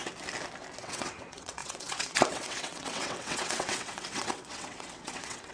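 Clear plastic shrink wrap being peeled off a Blu-ray case by hand, crinkling and crackling continuously, with one sharp snap about two and a half seconds in.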